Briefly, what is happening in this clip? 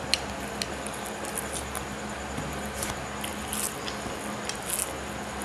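Fingers kneading and mixing boiled rice with mashed boiled vegetables on a plate, giving soft wet squishes and small scattered clicks. A steady low hum runs underneath.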